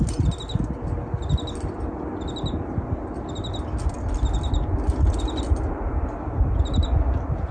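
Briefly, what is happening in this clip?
Wind rumbling and buffeting on the microphone.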